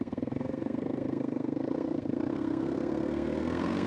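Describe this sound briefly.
Small off-road vehicle engine revved up and back down several times, its pitch rising and falling, running at a lower steady speed between the revs.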